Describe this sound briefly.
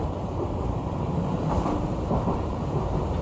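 Chikuho Electric Railway 3000-series electric train running along the line, heard from inside the car.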